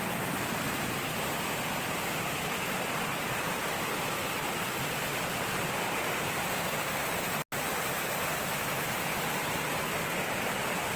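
Fast-flowing mountain stream rushing down a rocky cascade: a steady, continuous rush of water. The sound cuts out for an instant about two-thirds of the way through.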